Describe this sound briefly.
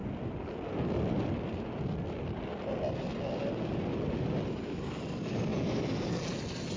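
Embraer Super Tucano turboprop aircraft flying by, a steady engine and propeller drone.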